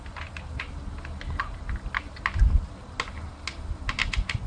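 Small scattered clicks of fingers working the plastic-bodied FS-103 1911-style airsoft pistol, pressing its stiff slide stop out of the frame, with a dull handling bump about two and a half seconds in.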